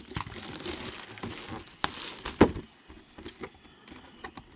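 Plastic shrink wrap crinkling and tearing as it is pulled off a hobby box, with one loud knock of the box on the table about two and a half seconds in, then a few light taps and rustles.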